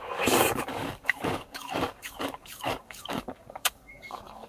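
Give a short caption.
Close-up eating sounds of a soft-serve ice cream cone being bitten, licked and chewed: many short, irregular mouth clicks and smacks in quick succession.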